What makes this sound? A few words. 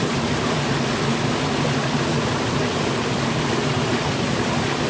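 river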